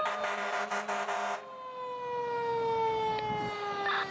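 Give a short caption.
Fire engine's mechanical siren, a Federal Signal, winding down in one long slowly falling wail.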